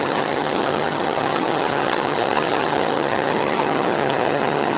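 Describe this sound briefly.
Fast-flowing river rushing steadily, an even unbroken noise of moving water.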